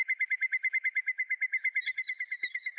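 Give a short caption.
Recorded curlew (gajahan) lure call.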